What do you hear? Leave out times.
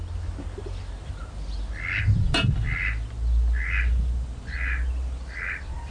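Farmyard poultry.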